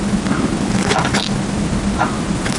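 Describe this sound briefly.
Giant land snail eating pumpkin right at the microphone: faint, scattered crackling clicks as its radula rasps the flesh.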